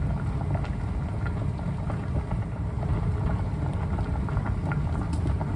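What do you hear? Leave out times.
Water and vegetable chunks boiling hard in a stainless steel stockpot, a steady rolling boil with many small bubbling pops and a low rumble.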